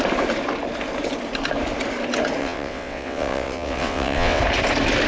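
Tyres rolling over a rough, loose trail surface, with the bike rattling and clicking over the bumps.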